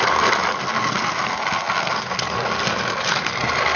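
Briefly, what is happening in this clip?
Battery-powered Trackmaster toy engine's small electric motor and gears whirring steadily as it runs along plastic Tomy track, a bit slow because Trackmaster trains aren't designed for that track.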